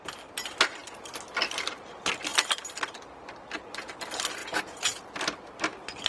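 A bunch of keys jangling and clicking against a door lock as a key is turned in it and drawn out, locking the door. The clicks come many times, at an uneven pace.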